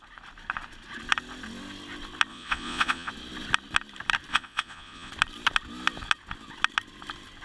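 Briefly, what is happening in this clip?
Off-road dirt bike engine revving up and down as it is ridden on a rough trail, with frequent knocks and clatters from the bike jolting over rocks and roots.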